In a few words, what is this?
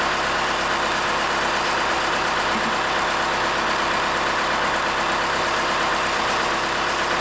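diesel engine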